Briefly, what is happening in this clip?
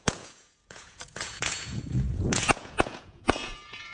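Semi-automatic pistol fired rapidly during a USPSA stage: dozens of shots, mostly in quick pairs and strings, broken by short pauses as the shooter moves between positions.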